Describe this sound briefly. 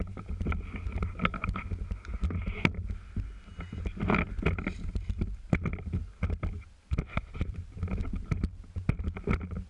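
Heavy wind buffeting and handling noise on an action camera's microphone, with many irregular knocks and rattles. A faint steady whine comes and goes behind it.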